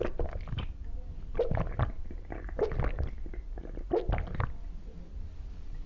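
Gulping a drink straight from a can: four swallows, about one every second and a bit, the last about four and a half seconds in.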